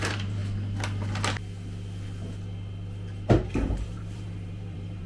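A few light clicks and knocks over a steady low hum. The loudest are two dull thumps about three seconds in.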